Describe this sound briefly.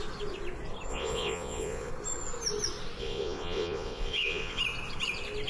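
Songbirds chirping and singing.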